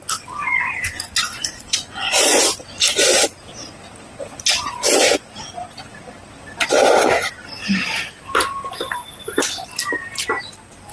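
Instant noodles slurped in several loud, hissing sucks, with wet chewing and small clicks of wooden chopsticks between them.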